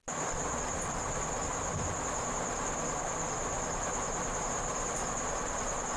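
A single thump about half a second in as a 3.5 mm audio plug is pushed into a phone's headphone socket, then faint hiss with a steady high-pitched whine.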